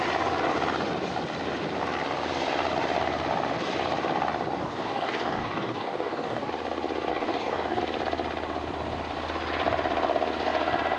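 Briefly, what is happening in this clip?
AS332 Super Puma helicopter lifting off and climbing away.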